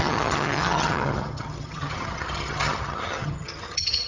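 Handling noise from an electric dirt bike being picked up off a gravelly dirt floor: a loud scraping rustle for the first second or so, then a low thud and a sharp metallic clank near the end.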